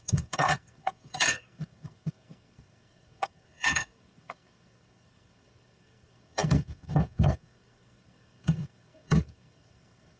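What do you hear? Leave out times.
Scattered clicks and light knocks of hands handling a steel ruler against a phone on a wireless charger, in small clusters with short gaps between.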